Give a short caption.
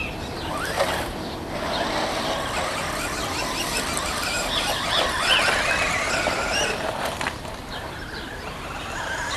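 WLtoys L959 RC buggy's electric motor whining, its pitch sweeping up and down again and again as the car speeds up and slows, with a couple of sharp knocks along the way.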